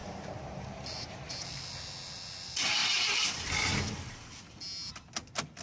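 Square-body Chevy pickup's engine being cranked over by the starter, a steady low pulsing, on a truck whose flywheel is said to be cracked. About two and a half seconds in it catches with a loud burst of engine noise lasting about a second, then falls back and stumbles with a few irregular sharp pops.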